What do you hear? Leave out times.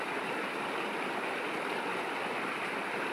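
Shallow rocky stream flowing, with water spilling in a small cascade over a log weir and splashing around a rock: a steady, even sound of running water.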